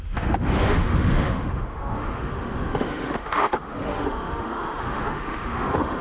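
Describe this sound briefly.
Skateboard wheels rolling over a rough concrete bowl.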